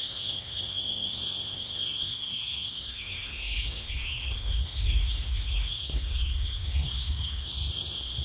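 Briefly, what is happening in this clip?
Steady chorus of tropical forest insects: a continuous, even, high-pitched buzzing in several layers that never breaks.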